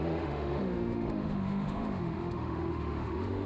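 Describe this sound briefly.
Dirt bike engine revving hard, its pitch climbing and dropping back again and again as the rider opens and shuts the throttle and shifts gears.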